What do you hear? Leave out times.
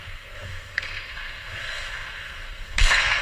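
Ice hockey play: skate blades scraping and carving the ice in rising and falling hisses, with several sharp cracks and knocks of sticks and puck.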